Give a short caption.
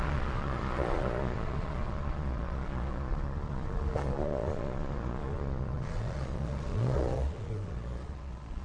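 Infiniti Q50's VR30 twin-turbo V6, tuned on E85 with bolt-ons, heard from inside the cabin while driving under load.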